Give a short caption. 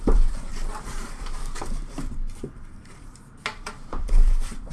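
Cardboard shipping box being handled and unpacked: cardboard and foam packing rubbing and scraping, with irregular knocks and thumps.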